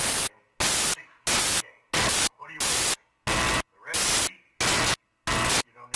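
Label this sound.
static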